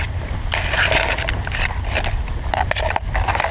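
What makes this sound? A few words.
grass rustling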